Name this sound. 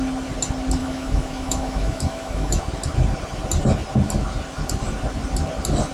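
computer mouse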